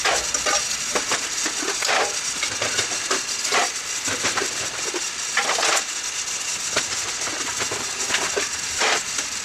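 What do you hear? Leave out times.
A steady hiss, broken by about six short crunching and scraping sounds of someone walking about and handling cans and gear.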